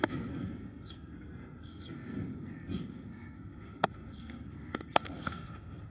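Cricket bat striking the ball once, sharply, about a third of half a second in, with a few more sharp clicks around three and a half and four and a half seconds in. Short descending bird whistles repeat through it, over steady outdoor background noise.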